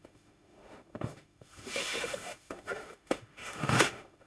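A folded sheet of paper rubbed and pressed flat against a wooden desk to sharpen a crease. There is a scratchy rub around the middle, and several sharp taps as a plastic ruler is picked up and set on the paper.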